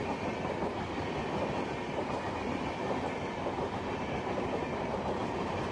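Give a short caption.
Express passenger train's coaches passing at speed close by, wheels running loudly and steadily on the rails.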